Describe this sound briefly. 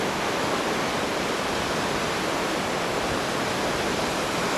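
Ocean surf breaking and washing over rocks below the bluff, a steady rushing hiss. Wind buffets the microphone with a few low rumbles late on.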